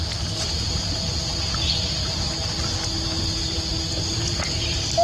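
Outdoor forest ambience: a steady high drone of insects over a low rumble, with a few faint clicks and one short squeak near the end.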